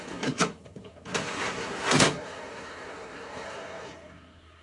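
Hitachi CED videodisc player being loaded: the plastic disc caddy slides through the front slot with clicks and a scraping rush, then the player's mechanism runs steadily for about two seconds and goes quiet near the end.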